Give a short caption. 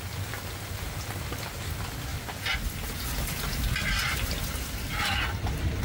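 Squid and vegetables sizzling in a flat round pan on a gas burner.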